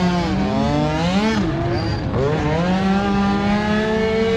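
Small two-stroke scooter engine revving as it accelerates: the pitch climbs, drops back briefly about one and a half seconds in, then climbs again and holds a steady high pitch.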